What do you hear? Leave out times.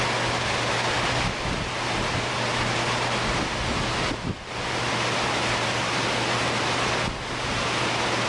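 Ocean surf breaking and washing onto a sandy beach.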